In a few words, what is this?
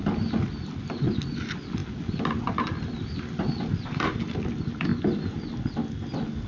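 cat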